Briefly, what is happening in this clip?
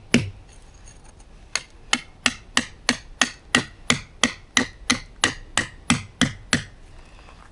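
Tent stakes being hammered into gravel ground.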